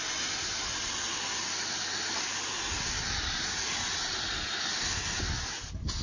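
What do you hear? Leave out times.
Air-atomising texture spray gun, fed by a Graco President 10-to-1 texture spray pump, hissing steadily as it sprays texture coating onto a rendered wall.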